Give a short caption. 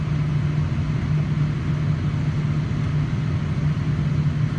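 Boeing 787-9 cabin noise during the ground roll before takeoff: the jet engines running at taxi power, a steady low hum and rush heard through the cabin wall over the wing.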